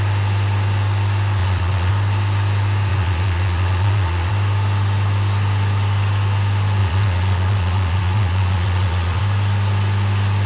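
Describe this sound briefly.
Aquarium pumps and filtration equipment running: a steady low electrical hum with a faint hiss of moving water.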